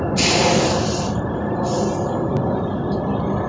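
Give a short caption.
Steady drone of heavy truck machinery running.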